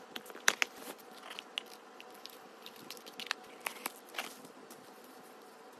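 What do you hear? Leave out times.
Hands handling small packages: crinkling plastic and paper packaging with scattered clicks and taps.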